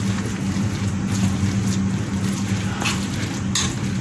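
A kabab mixture of boiled noodles, eggs, potato and shredded chicken being mixed: a few short squelching scrapes, one at the start and three close together near the end, over a steady low hum.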